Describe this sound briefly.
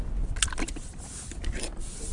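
Scallop shells clacking and knocking on a wooden deck as they are picked up and sorted, several short sharp clicks spread through, over a steady low rumble.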